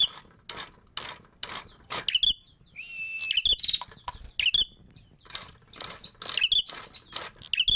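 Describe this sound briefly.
Caged prenjak merah (ashy tailorbird) calling in rapid runs of short, sharp chirps with brief pauses between them, mixed with dry clicks. This is its fighting call, the kind keepers play as a lure.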